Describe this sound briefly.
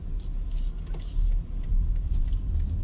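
Low road and tyre rumble inside the cabin of a BMW iX3, an electric crossover with no engine note, while driving.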